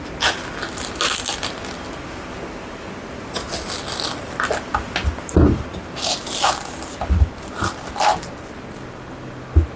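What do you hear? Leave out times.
A metal spoon scraping the seeds and pulp out of a halved kabocha squash in quick runs of strokes.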